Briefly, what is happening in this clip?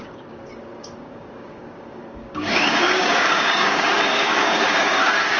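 A few faint drips of water.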